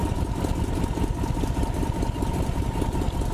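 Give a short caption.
Piston engine of a Spirit of St. Louis replica aircraft running steadily, heard from inside the cockpit, with a steady high tone over it.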